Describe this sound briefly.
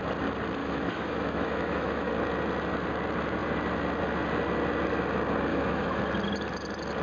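An engine running steadily.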